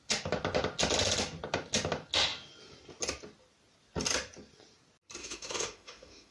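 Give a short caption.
Brunsviga pinwheel mechanical calculator worked by hand: its register clearing knobs turned and the setting levers on the pinwheel drum moved, giving a run of irregular metal clicks and short ratcheting rattles, with the loudest rattle late on.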